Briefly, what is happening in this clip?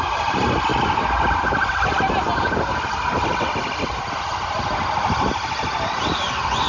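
An emergency-vehicle siren wails.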